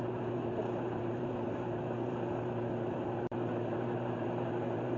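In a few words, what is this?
wood lathe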